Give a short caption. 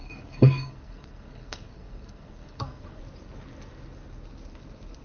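Beaten eggs sizzling as they fry in a skillet with fried corn tortilla pieces and ham.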